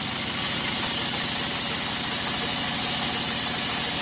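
Sawmill engine running steadily with a fast, even low chugging and a steady hiss above it, the band saw not yet cutting.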